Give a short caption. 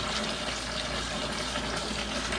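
Water from a garden hose pouring steadily into a plastic cooler as it fills.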